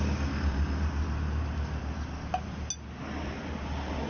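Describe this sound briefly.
A motor vehicle's engine running close by.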